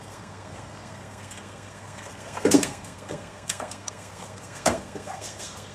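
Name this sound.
bird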